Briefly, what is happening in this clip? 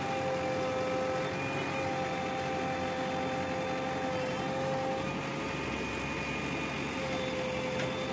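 JCB 3DX backhoe loader's diesel engine running steadily while the backhoe arm works the garbage heap, its pitch wavering slightly with the load.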